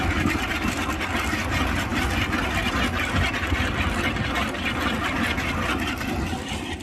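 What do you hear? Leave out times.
Massey Ferguson 9500 Smart tractor engine running under load as it drives a chain trencher cutting a pipeline trench, with a fast, steady clatter from the digging chain and soil.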